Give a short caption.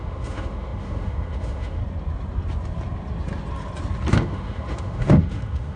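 Car door of a 2006 Ford Taurus being opened: a clunk.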